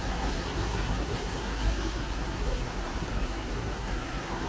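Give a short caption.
Steady road traffic noise.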